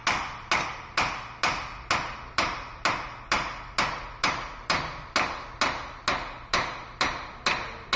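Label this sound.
hammer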